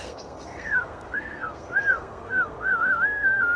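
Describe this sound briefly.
A woman whistling through pursed lips: a wordless, wandering tune of long falling slides, a held note and runs of quick up-and-down swoops ending in a warble, with sharp breaths taken between phrases.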